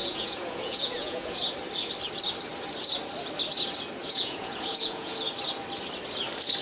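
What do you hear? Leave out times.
Birds chirping.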